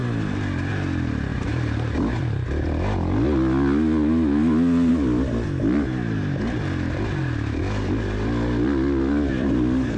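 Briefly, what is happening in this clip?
KTM four-stroke motocross bike ridden hard, heard close up from on the bike. The engine revs rise and fall over and over as the rider opens and closes the throttle and shifts through the track's sections.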